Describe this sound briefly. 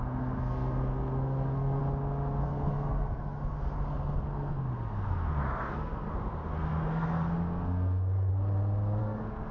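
BMW M5 E61's 5.0-litre V10 exhaust through its standard rear silencers, heard close behind the car while driving.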